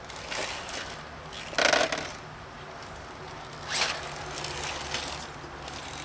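Radio-controlled rock crawler's small electric motor and geared drivetrain whirring steadily as it creeps up rock, with a few short louder scrapes, the loudest about one and a half seconds in.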